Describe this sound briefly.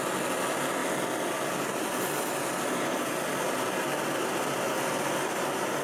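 Pre-war Hähnel No. 43 gasoline blowtorch burning at full flame, a steady, even rushing noise that holds unchanged throughout.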